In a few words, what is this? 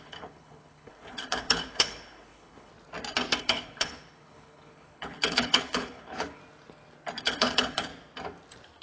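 threading die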